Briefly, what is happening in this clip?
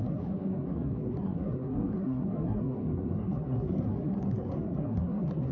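Steady roar of an airliner cabin, engine and air noise, with faint crackles now and then from plastic packaging being handled.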